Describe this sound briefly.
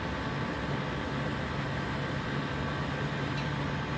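A compressor running steadily: an unchanging mechanical hum with a low drone under a wide, even noise.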